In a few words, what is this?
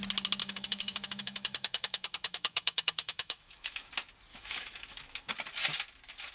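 power tool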